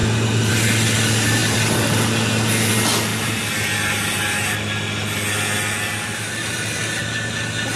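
Tool work on metal in a workshop: a steady rough rubbing noise over a constant low hum, with one sharp click a little over two and a half seconds in.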